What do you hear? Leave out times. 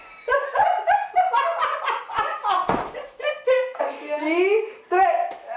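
Two women laughing hard, with high-pitched shrieks and squeals breaking through the laughter.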